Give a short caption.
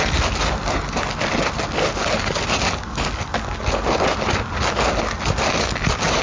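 Hands squeezing and rubbing foam-soaked kitchen sponges in thick soap suds: a steady, wet squishing made up of many fine crackles, rising and falling as each squeeze goes in.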